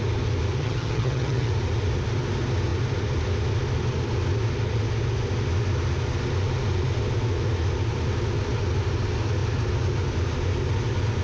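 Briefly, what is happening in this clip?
Air Tractor 402B's PT6A turboprop engine and propeller running steadily in flight, heard from inside the cockpit: a loud, even drone with a strong low hum.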